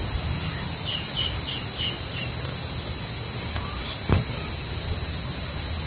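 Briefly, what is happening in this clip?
Steady high-pitched trilling of insects in the background.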